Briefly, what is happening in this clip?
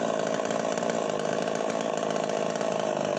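Chainsaw running steadily, cutting into a tree trunk.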